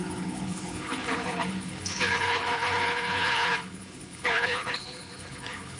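A flying insect buzzing close by, its whining pitch wavering. It swells in over about a second, holds for roughly two seconds, breaks off, then makes a brief second pass. A low steady hum lies underneath.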